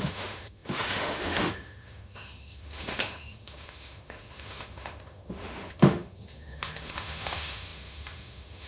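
Dry salt being handled: a gloved hand scooping and rustling coarse salt from a tub, with a sharp knock about six seconds in. Near the end, salt poured from a bag hisses into a plastic container.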